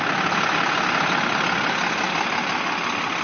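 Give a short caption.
International DT466 inline-six diesel in a 2005 International 4300 dump truck idling steadily.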